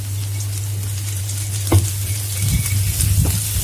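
Egg and shredded-cabbage mixture sizzling in shallow oil in a frying pan. About one and a half seconds in there is a sharp click, then a run of light knocks as a spatula pushes the mixture into shape against the pan.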